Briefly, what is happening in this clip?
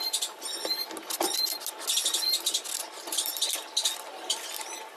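Knife cutting vegetables.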